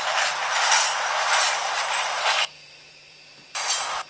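Loaded coal hopper cars rolling past, heard as playback through a camcorder's small speaker: a thin, hissy rush with no deep rumble and faint rhythmic swells. It cuts off abruptly about two and a half seconds in, leaving a faint steady hum, and comes back in a short burst near the end.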